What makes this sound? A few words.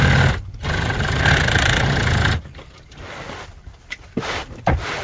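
sewing machine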